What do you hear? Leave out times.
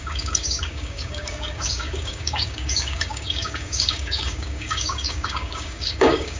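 Dishes being washed by hand in a tub of water: water sloshing and dripping, with bowls and plates clinking against each other.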